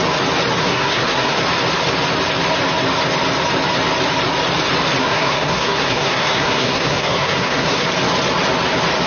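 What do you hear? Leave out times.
Single paper straw packing machine running steadily, its rollers feeding the wrapping paper strip: a loud, even mechanical whir with a fast, regular beat and a few steady tones.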